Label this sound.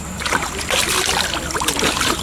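water splashing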